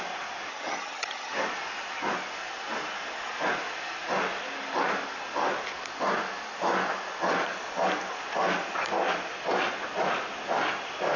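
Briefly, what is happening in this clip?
Steam locomotive's exhaust chuffing as it pulls a train away from a standstill, heard from a carriage behind.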